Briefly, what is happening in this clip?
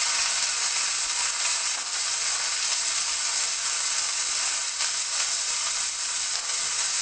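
Whole green grapes sizzling steadily in hot vegetable oil in a non-stick kadai, with dried red chillies and panch phoron. It is the fresh steady sizzle of wet fruit just added to the hot oil.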